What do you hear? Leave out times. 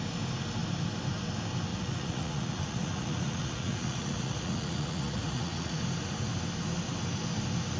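Hot air rework station blowing at maximum heat and airflow onto a large Wi-Fi module to melt its solder: a steady rushing hiss with a low hum underneath.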